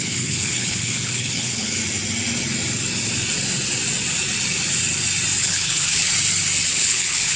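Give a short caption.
LPG gas-welding torch flame burning with a steady hiss while aluminium is fused with filler rod.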